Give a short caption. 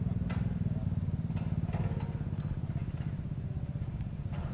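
Komatsu PC200 hydraulic excavator's diesel engine running steadily as it works, with a few short knocks from the machine and bucket through the drone.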